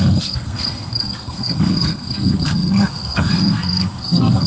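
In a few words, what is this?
puppy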